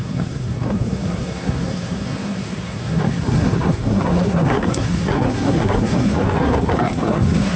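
Jeep Wrangler engine running at low revs as it crawls up a granite rock slope, with wind buffeting the microphone. It grows louder about three seconds in as the Jeep climbs closer.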